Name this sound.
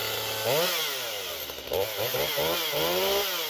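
chainsaw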